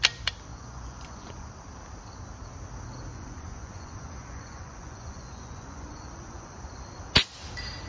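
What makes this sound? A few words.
air rifle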